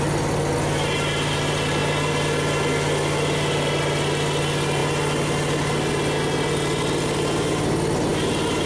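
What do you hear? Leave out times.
Gas engine of a Hud-son HFE30 portable bandsaw mill running steadily.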